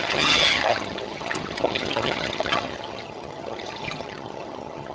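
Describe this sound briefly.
Wind and water lapping at the shore.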